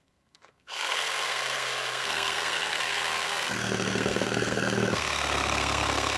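Cordless reciprocating saw cutting into a car tyre, starting about half a second in and running steadily; the motor's pitch shifts in steps several times as the cut goes on.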